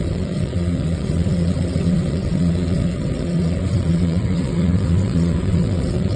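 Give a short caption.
Steady low hum of a running kitchen appliance, under the hiss of boiled egg halves frying in hot mustard oil in the pan.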